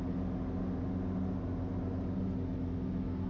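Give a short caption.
Steady engine drone and road noise of a vehicle cruising on a paved road, heard from inside the cab.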